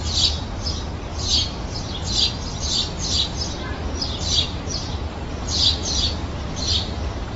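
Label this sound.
bird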